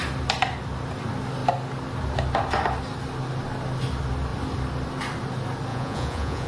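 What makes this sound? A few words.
kitchen utensils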